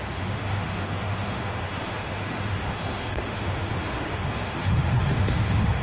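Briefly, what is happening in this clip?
Insects chirping in the grass.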